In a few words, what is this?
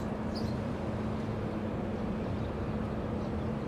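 machine hum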